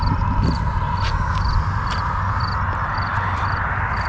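Small enduro motorcycle riding along at low speed: engine running under steady wind noise on the camera microphone, with a faint high chirp repeating about twice a second.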